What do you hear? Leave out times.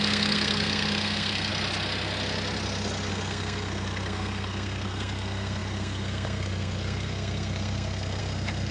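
Car engine running, heard from inside the cabin while driving on a rough dirt road.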